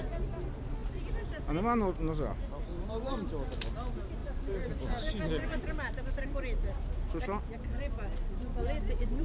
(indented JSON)
{
  "title": "Lychakivs'kyi district, Lviv, Lviv Oblast, Ukraine - Vinnikivskiy Market",
  "date": "2015-04-04 09:15:00",
  "description": "Among vendors at the sidewalk in front of the market, selling home-grown and -made produce. Binaural recording.",
  "latitude": "49.84",
  "longitude": "24.05",
  "altitude": "312",
  "timezone": "Europe/Kiev"
}